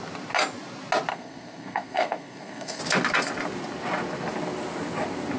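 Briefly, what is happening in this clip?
Irregular sharp clicks and light metallic taps of hands working a fan cable's plug onto the CPU fan header in the cramped space behind a Noctua NH-D14 heatsink, with fingers and plug knocking against the heatsink and the metal case.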